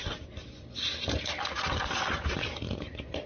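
The pages of a picture book being turned by hand: paper rustling and sliding for about three seconds, ending with a sharp flick of the page.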